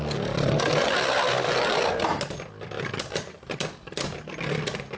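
Beyblade Burst spinning tops in a plastic stadium: a launched top whirs and rattles across the stadium floor for about two seconds, then clicks repeatedly against the standing Wizard Fafnir as it rubs against it and passes its spin on.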